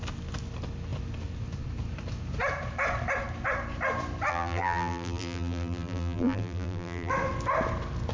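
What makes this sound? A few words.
dog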